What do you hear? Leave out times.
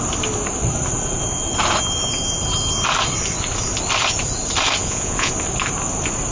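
Steady high-pitched drone of an insect chorus.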